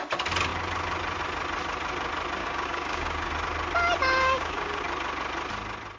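Tractor engine starting up and then running steadily. About four seconds in, a short pitched two-note tone sounds, and the engine sound cuts off abruptly shortly before the end.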